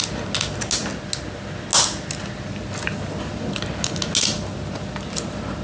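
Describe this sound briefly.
Plastic LEGO bricks clicking and clacking as they are handled and snapped together: sharp single clicks at uneven intervals.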